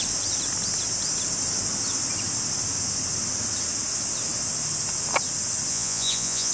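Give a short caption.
Steady high-pitched chorus of insects, with short bird chirps scattered throughout.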